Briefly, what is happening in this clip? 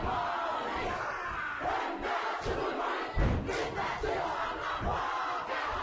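A large Māori kapa haka group chanting a haka in unison, many voices shouting together. Several heavy thuds from stamping feet and slapped bodies mark the beat.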